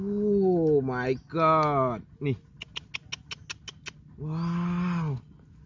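A man's drawn-out, excited exclamations, including a long "wow". In the pause between them comes a quick run of faint, sharp clicks, about seven a second.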